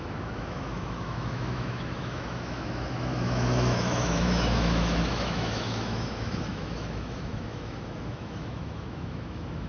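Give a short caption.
Road traffic: motor vehicles driving past on a roadside.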